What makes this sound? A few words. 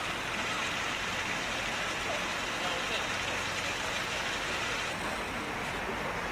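ambient noise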